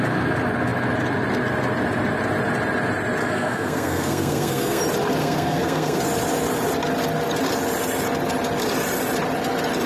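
Drill press running steadily while a cutter bites into the aluminium boss of an engine casing, machining out a stripped thread hole to take a thread insert. The sound grows brighter about halfway through as the cut takes hold.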